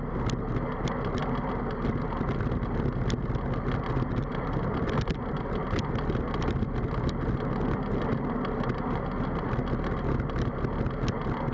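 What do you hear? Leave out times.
Steady wind rush on the microphone and tyre noise of a bicycle rolling on asphalt, with scattered small clicks.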